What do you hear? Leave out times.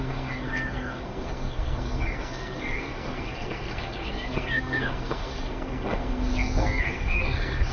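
Birds chirping and calling on and off over a steady low hum.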